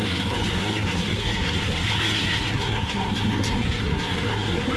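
GE ES44AC diesel-electric locomotive's V12 engine running with a steady low drone as the locomotive approaches.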